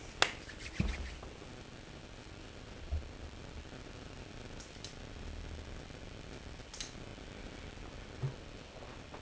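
Scattered handling noises as equipment and furniture are moved about: a sharp click under half a second in, a few clicks with a dull knock just after, and softer knocks and clicks later.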